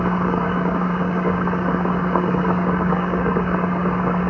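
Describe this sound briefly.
Steady machine hum with one constant low tone, unchanging throughout, heard through the water by an underwater camera.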